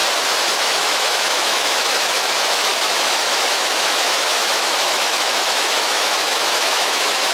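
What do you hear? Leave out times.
Brooks Falls and the river rapids below it rushing: a steady, even wash of falling water that does not change.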